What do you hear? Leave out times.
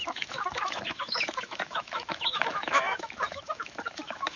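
A flock of young chickens clucking and chirping continuously while pecking at feed on the ground, many birds calling over each other.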